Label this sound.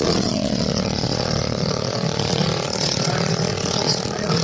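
vehicle engine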